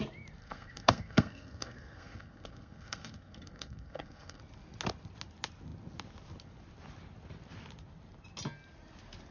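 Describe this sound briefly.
Wood fire crackling in a metal fire-pit bowl, with scattered sharp pops and cracks.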